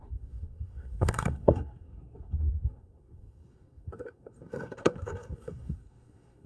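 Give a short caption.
Short cut pine boards being knocked together, slid and stacked by hand on a wooden trailer deck: irregular wooden clacks and scrapes.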